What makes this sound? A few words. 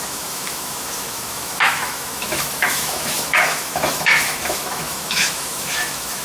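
frying garlic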